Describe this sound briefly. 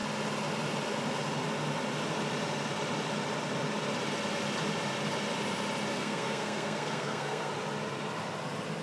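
Hitachi EX200LC-5 excavator's six-cylinder diesel engine running steadily while its hydraulic boom, arm and bucket are worked.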